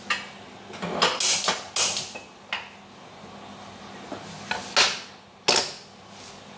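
Kitchenware being handled: about a dozen sharp knocks and clatters in irregular groups, the loudest about one and a half seconds in and again about five seconds in.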